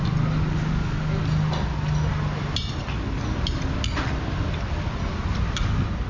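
Metal spoon and fork clinking and scraping on a ceramic plate, with a handful of sharp clinks spread through the second half. Under them is steady background noise, with a low hum that stops about two and a half seconds in.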